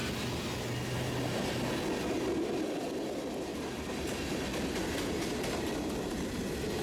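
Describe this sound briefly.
Freight train passing: steady rumble of steel wheels on the rails as covered hoppers, tank cars and steel-coil cars roll by.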